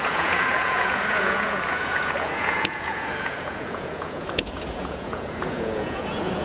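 Kendo fighters' drawn-out kiai shouts in the first three seconds, over arena hubbub, with two sharp cracks about three and four and a half seconds in.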